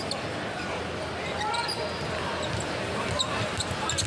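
Basketball being dribbled on a hardwood court over a steady arena crowd murmur, with a faint voice briefly about two seconds in.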